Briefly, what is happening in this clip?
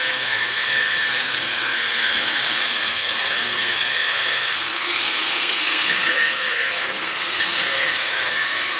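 A handheld power tool grinding the steel pommel block clamped in a vise, a loud scraping hiss.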